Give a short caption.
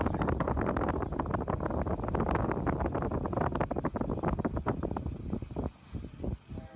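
Wind buffeting the phone's microphone out of a moving car's window, with the car's road noise underneath, in loud uneven gusts.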